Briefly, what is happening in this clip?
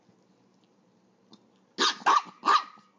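Small angry Chihuahua barking.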